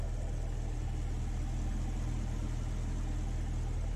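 A Camaro's 6.2-litre LT1 V8, fitted with long-tube headers, idling steadily, heard from over the open engine bay.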